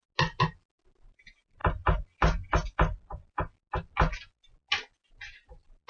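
A foam ink-blending tool dabbed over and over onto a paper journal page: a quick run of dull taps, about two to three a second, starting about half a second in.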